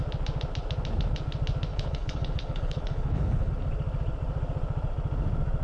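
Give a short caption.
Motorcycle engine idling steadily at a standstill, a fast even low pulsing.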